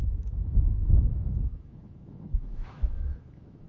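Wind buffeting the microphone in uneven gusts, a low rumble that eases off about halfway through, with a short soft hiss near the end.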